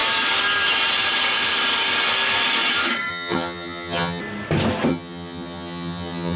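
Power saw cutting through timber along a marked line, then switched off about three seconds in, the blade briefly spinning down. A few separate knocks follow as the wood is handled.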